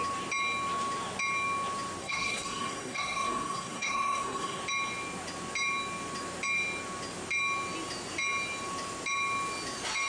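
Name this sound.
passenger train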